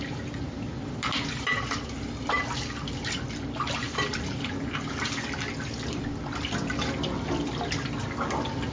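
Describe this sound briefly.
Water swirling and draining out of a stainless steel sink in a steady low rush.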